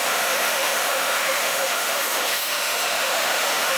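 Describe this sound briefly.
Doosan DNM vertical machining centers milling metal workpieces: a steady, noisy cutting sound with faint thin whines.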